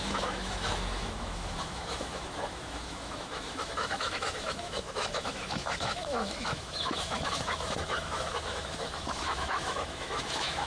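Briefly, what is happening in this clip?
A Czechoslovakian Wolfdog and a Bernese Mountain Dog panting while they play-wrestle, with many short, irregular clicks and scuffs from their mouthing and scuffling on the grass.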